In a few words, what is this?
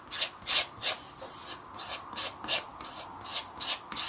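glue spreader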